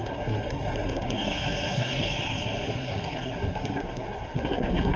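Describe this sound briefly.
A scuba diver breathing through a regulator, heard through an underwater camera housing. Each inhale is a short hiss and each exhale a louder burst of bubbles, about three breaths in all, over a steady underwater rumble.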